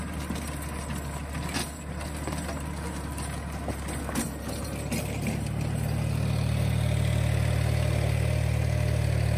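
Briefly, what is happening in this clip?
DongFeng 244 mini tractor's diesel engine running steadily under load while driving a rotary tiller slowly through freshly ploughed virgin ground, with scattered short knocks.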